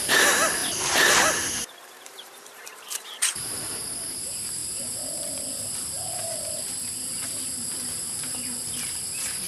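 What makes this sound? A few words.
fire and insects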